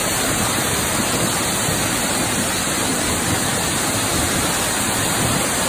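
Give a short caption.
Waterfall pouring down a rock face: a steady, unbroken rush of falling water splashing onto the rocks below.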